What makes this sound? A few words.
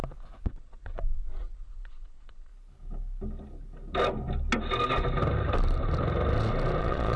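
ATV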